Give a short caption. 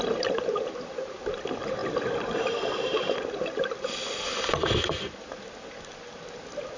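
Underwater sound on a scuba dive: divers' regulators releasing loud bursts of exhaled bubbles several times.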